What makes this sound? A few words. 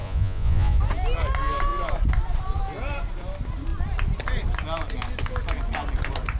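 catcher's mitt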